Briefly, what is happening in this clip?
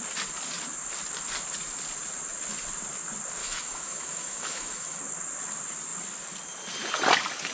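Footsteps wading through a shallow muddy stream.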